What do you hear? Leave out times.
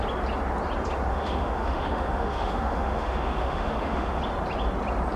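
Small birds chirping, short high notes repeated over and over, over a steady low background rumble.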